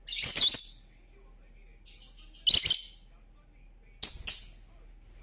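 Lovebirds (Agapornis) giving three short bursts of loud, high-pitched chirping calls, spaced about two seconds apart.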